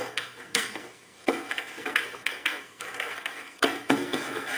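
Irregular knocks, clatters and scrapes of a plastic fingerprint attendance terminal and network cables being handled on a wooden table as a cable is connected, about half a dozen separate sounds.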